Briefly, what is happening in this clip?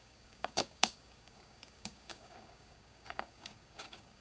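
A raw blue crab being cleaned with a knife on a plastic cutting board: a series of sharp clicks and cracks from shell, legs and blade on the board.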